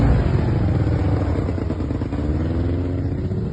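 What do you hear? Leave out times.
A boat's motor running, its pitch repeatedly rising and falling as the throttle is opened and eased.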